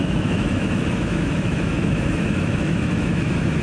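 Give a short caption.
Steady, loud cabin rumble of a Boeing 707's jet engines and rushing airflow, heard inside the fuselage. It is a deep, even roar with a faint higher whine over it, as the plane flies low with its flaps extended.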